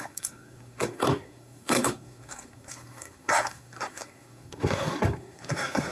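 Small makeup items being handled and packed into a makeup bag: a series of sharp clicks and knocks of plastic items set down and bumping together, with rustling between.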